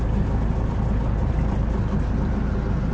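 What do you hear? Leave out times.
A boat's engine running steadily at slow speed: an even, low rumble with a faint steady hum over it.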